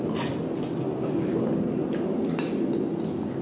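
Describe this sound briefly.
Close-up eating sounds: chewing a mouthful of stewed-chicken rice noodles and sipping broth from a small bowl, with scattered light clicks of chopsticks and bowl.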